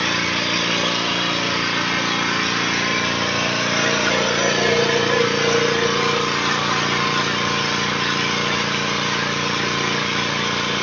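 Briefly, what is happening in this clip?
Pressure washer's engine running steadily, with the hiss of its high-pressure water jet spraying a metal-sided wall.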